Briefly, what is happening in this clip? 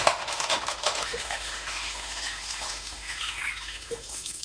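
Water running from a kitchen tap into a sink as things are washed under it, the flow stopping and starting a few times, with a few sharp clicks during a quieter pause.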